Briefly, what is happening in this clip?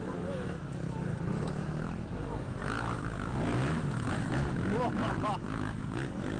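Off-road dirt bikes riding past one after another on a dirt track, their engines revving up and dropping back as they climb.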